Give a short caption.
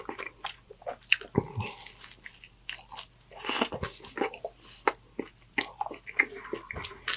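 Close-miked chewing and crunching of a taco: dense, irregular crackles and wet mouth sounds.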